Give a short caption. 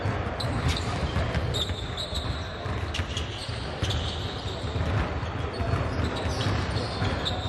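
A basketball bouncing on a hardwood gym court.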